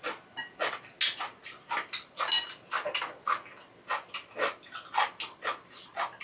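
Close-miked eating sounds: quick wet smacks and slurps of someone chewing soupy rabokki, ramen noodles and rice cakes in broth, a few each second.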